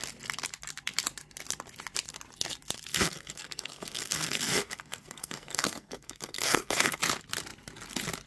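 Trading-card pack wrapper being torn open and crinkled by hand: an irregular crackling with many sharp crinkles.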